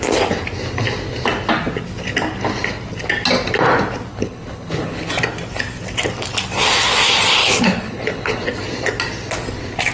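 Utensils clicking and scraping against a stainless steel bowl as food is shoveled into the mouth with wooden chopsticks, along with the mouth sounds of eating. There are many short sharp clicks, the loudest about three and a half seconds in, and a hissy stretch of shoveling and slurping near the two-thirds mark.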